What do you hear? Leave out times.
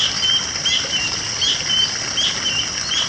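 Morning countryside nature chorus over rice fields: a steady high-pitched hum of calling animals.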